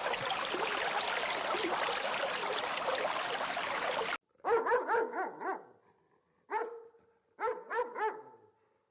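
A dense, busy wash of noise that cuts off suddenly about halfway through, followed by a dog barking: short, pitched barks in four or five quick groups.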